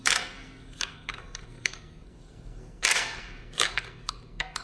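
Suppressed .45-70 lever-action rifle (Mad Pig Customs build with a SilencerCo Hybrid 46 can) fired twice, about three seconds apart, each shot a short sharp report with a brief ring of the room. Between and after the shots come lighter metallic clicks and clacks of the lever action being worked.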